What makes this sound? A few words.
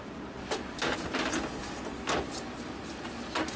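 knocks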